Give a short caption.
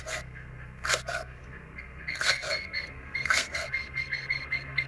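Large knife slicing through leeks onto a wooden chopping board.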